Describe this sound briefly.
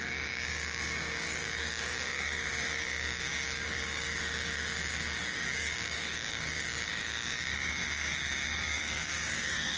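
Small cordless pet trimmer buzzing steadily as it shaves the hair off a Shih Tzu's paw pads.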